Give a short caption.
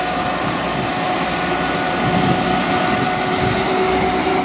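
Class 172 Turbostar diesel multiple units running on the rails: engine and wheel noise.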